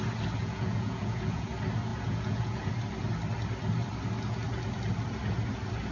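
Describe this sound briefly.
Homemade magnet engine running: a small electric motor turning its heavy flywheels and rollers, with a steady low hum.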